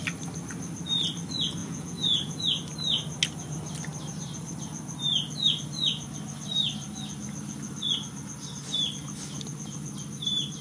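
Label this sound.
bird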